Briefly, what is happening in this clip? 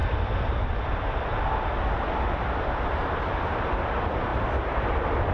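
Twin jet engines of a Boeing 767 freighter at takeoff thrust as it rolls and lifts off: a loud, steady rush with a strong deep rumble.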